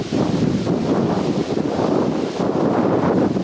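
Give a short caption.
Steady rushing wind noise.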